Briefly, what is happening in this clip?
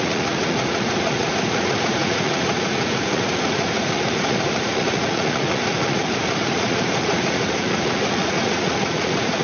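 Diesel locomotive engine idling steadily.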